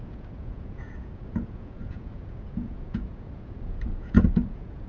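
A few scattered clicks and knocks as tools and parts are handled during the teardown of a DLP TV: single knocks about one and a half and three seconds in, then a louder cluster of knocks about four seconds in.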